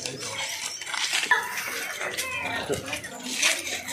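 Background voices of people in an outdoor lane, with a short falling cry, like an animal's or a child's, about three seconds in.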